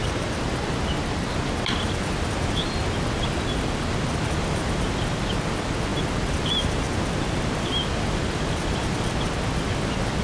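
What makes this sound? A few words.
baseball bat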